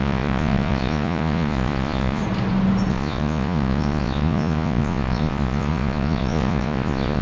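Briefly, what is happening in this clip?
Class 172 Turbostar diesel multiple unit drawing slowly towards the platform, its engines giving a steady low hum. Small birds chirp over it.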